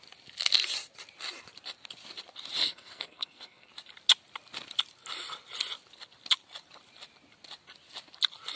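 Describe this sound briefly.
Close-up chewing and crunching of rice, grilled pork and raw green herbs eaten by hand, in short irregular bursts.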